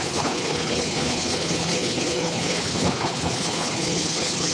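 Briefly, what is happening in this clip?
Volvo EC460C demolition excavator running steadily under load: diesel engine and hydraulic pumps with a steady whine as the grapple works the wrecked roof.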